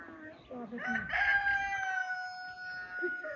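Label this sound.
rooster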